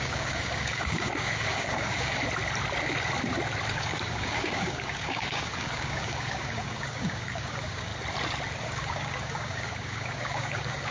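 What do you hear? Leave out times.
Muddy stream flowing fast around tree trunks, with a few splashes as a person wades and moves through the water.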